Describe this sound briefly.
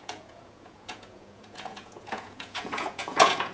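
Small metal tools and blender motor parts being handled: scattered clicks, taps and short scraping rattles, in clusters at irregular gaps.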